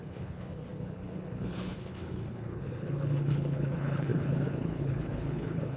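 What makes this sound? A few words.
engine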